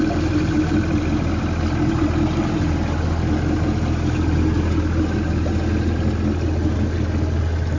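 Boat's outboard motor running steadily while under way, a constant engine drone that does not change in pitch.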